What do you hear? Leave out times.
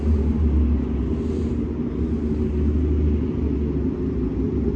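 City street traffic: motor vehicle engines running and passing, a steady low rumble that swells and shifts in pitch as vehicles speed up and go by.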